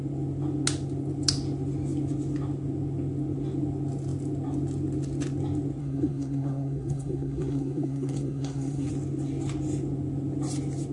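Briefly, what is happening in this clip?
Garlic puree being squeezed from a tube onto raw seasoned chicken pieces: scattered short, soft handling noises and light clicks over a steady low hum.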